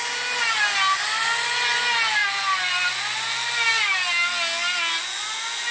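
Electric orbital sander with a round pad running against a solid jackfruit-wood door: a steady motor whine over a sanding hiss, its pitch rising and falling about every second and a half.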